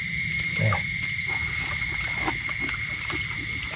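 Steady night chorus of frogs and insects, a constant high drone, with a few faint short splashes and knocks close by.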